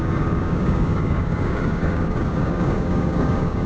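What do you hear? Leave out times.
Yamaha R15 V3's 155 cc single-cylinder engine running at high revs under full throttle, its note slowly climbing as the bike accelerates.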